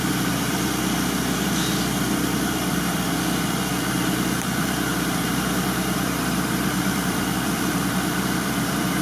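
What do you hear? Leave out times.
Engine running steadily at an even speed.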